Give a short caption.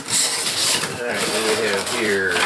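Large cardboard shipping box being opened by hand.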